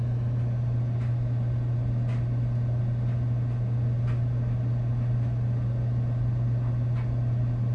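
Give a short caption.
A steady low hum with a faint, thin high tone above it, and a few faint ticks scattered through.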